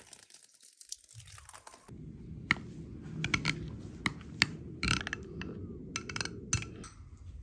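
A metal spoon stirring thick, creamy sauce in a glass bowl: a wet, squelching scrape with several sharp clinks of the spoon against the glass. It starts about one and a half seconds in and stops about a second before the end.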